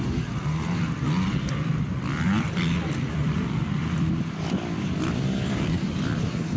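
Motocross bike engines revving up and falling back over and over as the bikes ride and jump the track, mixed with the voices of people talking.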